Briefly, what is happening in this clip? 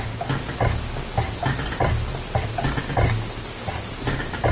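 Wooden Schacht spinning wheel being treadled, with bobbin and flyer spinning.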